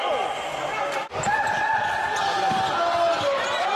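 A futsal ball bouncing and being struck on a wooden indoor court, over spectators' voices. The sound breaks off for a moment about a second in.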